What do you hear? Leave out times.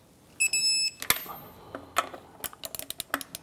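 Click-type torque wrench on lug nuts: bursts of ratcheting clicks, with a sharp ringing click at intervals as each nut reaches the 140 foot-pound setting, nut after nut around the wheel.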